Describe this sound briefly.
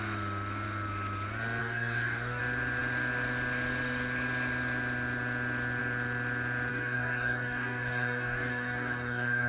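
Brushless electric motor and propeller of a Skywalker 1680 RC plane, heard from the aircraft, droning steadily at throttle.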